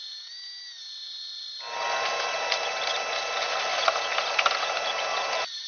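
Small vertical bandsaw running with a thin steady whine, then cutting into steel from about two seconds in until near the end: a rasping scrape with scattered sharp ticks, after which the blade runs free again.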